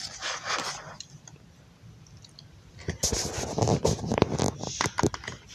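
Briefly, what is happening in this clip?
Handling noise from a plastic model passenger-car body being turned over in the hand: faint rustling.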